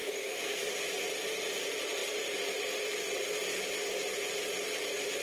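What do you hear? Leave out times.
Bullet-style personal blender motor running steadily under load, grinding beets, carrots, apple, celery and leafy greens into a fine purée. It gives a constant tone over a wide whirr.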